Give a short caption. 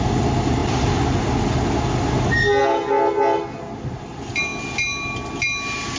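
Diesel switcher locomotive idling steadily.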